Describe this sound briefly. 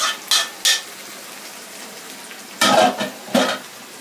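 Boiled tomatoes poured and scraped out of a metal pot into a frying pan of browned onions, sizzling in the hot oil.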